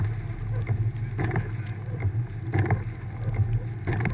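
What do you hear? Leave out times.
1999 Subaru Forester's flat-four engine running under load while driving through deep snow, a steady low drone.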